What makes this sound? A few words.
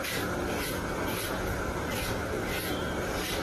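knife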